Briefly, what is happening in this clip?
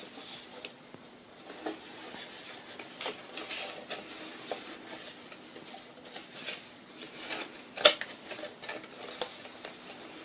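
Folded paper flexigon being opened and flexed by hand: irregular paper rustling and crinkling as the flaps fold over.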